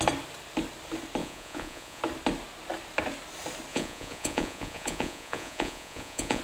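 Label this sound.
spoon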